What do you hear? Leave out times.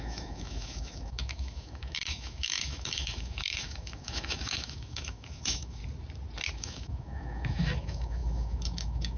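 Small metal parts of a bicycle rear derailleur handled with gloved hands during greasing and reassembly: faint rustling and light clicks.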